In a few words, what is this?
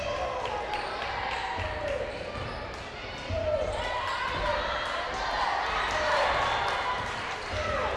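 basketball dribbling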